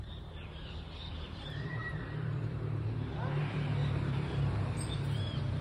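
A motor vehicle's engine rumbling, growing louder from about one and a half seconds in, with small birds chirping.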